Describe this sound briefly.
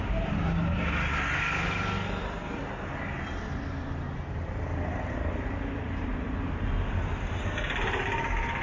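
Busy city street traffic: auto-rickshaws and cars passing over a steady low rumble.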